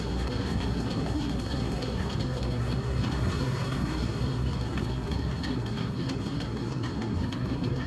Lisbon, Belém, marina - mast symphony
the rigging of the boats jingling and rattling creating a dense pattern. wind whistling among the masts.